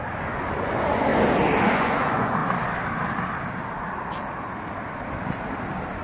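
A car passing by on the road, its tyre and engine noise swelling to its loudest about one and a half seconds in and then fading away.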